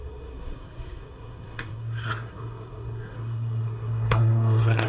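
A plate and a glass tumbler handled and set down on a wooden table, with a few light knocks, over a steady low hum that grows louder in the second half.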